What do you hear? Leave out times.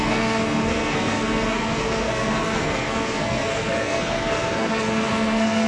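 Horizontal hydraulic cardboard baler running: a steady machine hum with a few held tones over constant noise.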